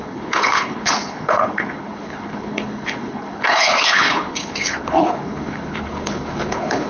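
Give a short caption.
Hard plastic model-kit parts clicking and clattering as they are handled and fitted onto a Mini 4WD chassis.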